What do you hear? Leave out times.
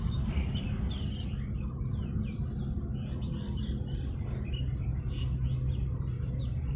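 Small birds chirping repeatedly with short high calls over a steady low outdoor background.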